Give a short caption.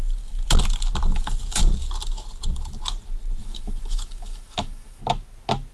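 Stiff clear-plastic blister packaging and its card crackling and clicking as they are handled and pulled apart.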